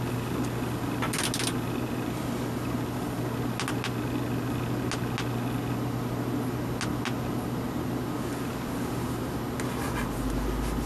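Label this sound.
writing tablet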